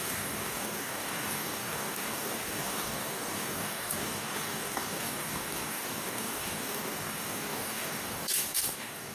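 Steady sizzling of chicken, bacon and vegetables frying in a pan. A utensil clicks against the pan a few times, with two sharp knocks about eight and a half seconds in.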